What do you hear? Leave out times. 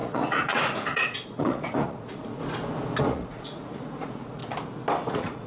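Kitchen cabinet and dishes being handled: a run of clattering knocks.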